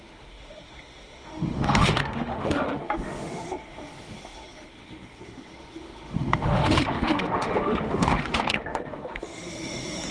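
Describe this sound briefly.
Scuba diver breathing through a regulator underwater.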